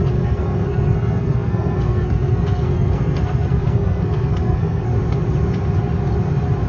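Steady low rumble inside a jet airliner's cabin as it taxis with its engines at idle, with a steady hum running through it.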